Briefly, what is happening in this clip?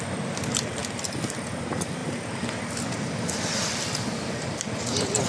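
Steady road and engine noise of a small pickup truck, heard from its open cargo bed, with wind on the microphone. Scattered clicks and rattles run through it.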